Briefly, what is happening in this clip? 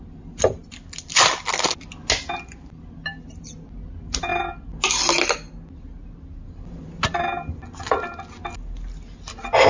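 Kitchen handling sounds: a ceramic plate set down on a wooden table and a metal spoon knocking in a ceramic bowl of mayonnaise, heard as a string of separate sharp knocks and clinks.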